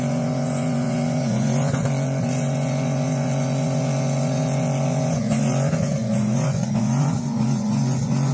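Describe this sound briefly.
Vehicle engine held at high revs for a burnout.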